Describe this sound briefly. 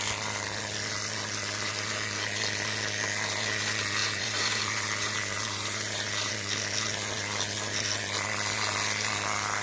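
Kobe needle scaler hammering rust and scale off a Jeep's rusty steel chassis rail, a loud, steady, rapid buzz.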